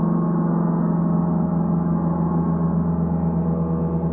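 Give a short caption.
Large gong played continuously in a three-gong set: a dense, steady wash of ringing tones over a strong low hum.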